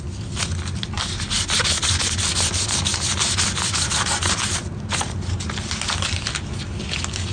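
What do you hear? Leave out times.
Hands rubbing and smoothing a paper template down onto a walnut board, a dry scratchy rubbing.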